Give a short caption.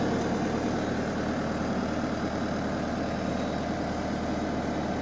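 Skid loader engine running steadily, powering the hydraulic motor of a custom net-winding attachment as it slowly winds bird netting onto a PVC tube.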